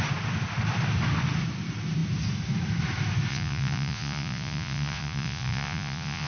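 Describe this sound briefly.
A steady low rumbling background noise.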